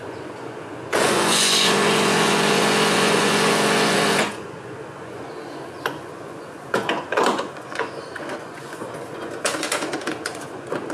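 De'Longhi manual espresso machine's pump buzzing steadily for about three and a half seconds as water runs through the group head, then stopping. Afterwards come several sharp metal clicks and clacks as the portafilter is fitted into the group head.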